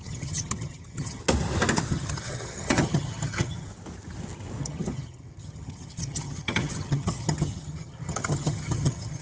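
Skateboard wheels rolling over a wet halfpipe surface, the rumble swelling and fading as the board rides back and forth, with several short knocks and clacks of the board.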